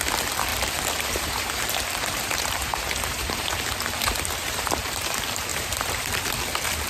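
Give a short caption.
Rain falling on forest leaf litter: a steady hiss of drops with many separate sharp ticks, some louder, as single drops strike the dead leaves.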